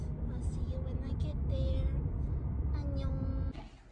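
Low rumble of a car heard from inside the cabin, with a woman's voice over it; it cuts off abruptly near the end.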